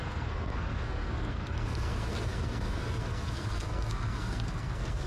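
Wind rumbling on the microphone over a steady hiss, with a few faint clicks.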